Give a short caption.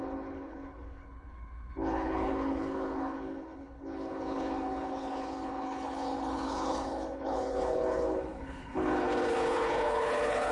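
CSX freight locomotive's multi-chime air horn sounding four blasts as the train approaches, the last and loudest as the lead locomotive comes alongside, over a low rumble of the moving train.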